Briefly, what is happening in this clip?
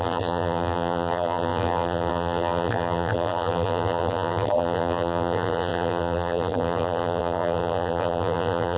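Plastic spoon stirring melted butter and garlic in a stainless steel pot: scattered light clicks and taps.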